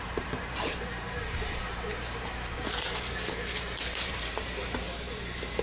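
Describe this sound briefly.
Hands handling and opening a cardboard trading-card box.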